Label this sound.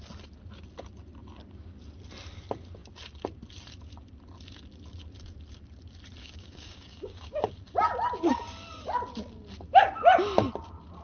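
dog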